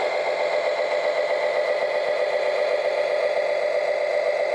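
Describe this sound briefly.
Simulated diesel truck engine from an RC model fire engine's sound module.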